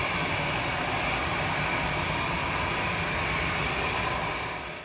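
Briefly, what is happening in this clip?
A Dassault Falcon 2000 business jet's twin CFE738 turbofan engines running as the jet moves away down the runway. The jet rumble carries a steady high whine and eases off slowly.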